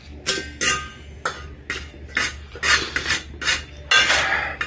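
Fingers gathering pancit canton noodles on a metal serving tray: a string of short scraping, crackling sounds, with a louder, longer scrape about four seconds in.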